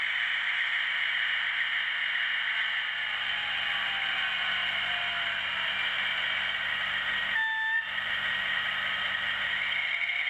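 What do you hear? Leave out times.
OO-gauge model train with a camera wagon running along the track: a steady whir of motor and wheels on rail.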